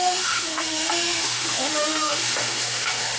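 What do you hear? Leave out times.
Meat, seasoning and bell pepper frying in a pressure-cooker pot, sizzling steadily while a spoon stirs them, with sharp clicks of the spoon against the pot.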